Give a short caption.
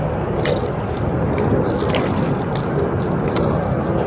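Scattered clicks and rattles of fishing gear being handled, as a lip-grip tool is clamped on a fish over a landing net.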